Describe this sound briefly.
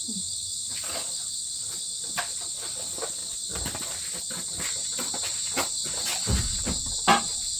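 Steady outdoor chorus of insects trilling without a break.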